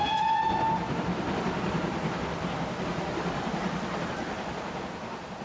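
A train whistle gives a short rising note about half a second in, then the train runs on with a steady rumble that fades gradually away.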